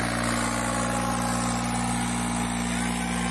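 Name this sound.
tractor engine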